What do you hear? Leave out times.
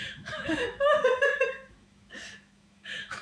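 A person laughing off and on in short, high-pitched bursts.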